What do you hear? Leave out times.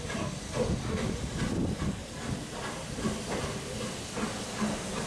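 BR Standard class 9F two-cylinder 2-10-0 steam locomotive No. 92214 approaching with its train.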